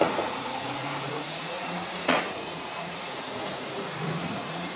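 Two sharp plastic clicks as a model train is handled on the layout's track, the louder one a little past two seconds in, over a steady hiss.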